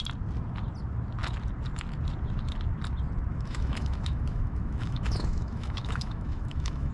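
House sparrows pecking at seeds and shells in and around a feeder dish close to the microphone: many sharp, irregular clicks and crunches, with a few short chirps. A brief flutter of wings near the end.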